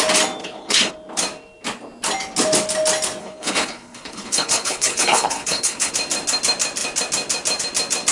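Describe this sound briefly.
1974 Williams Skylab electromechanical pinball machine in play: bell chimes ringing in short bursts amid the clacking of relays, score reels, flippers and bumpers.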